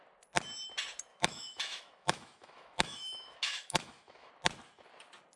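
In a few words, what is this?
pistol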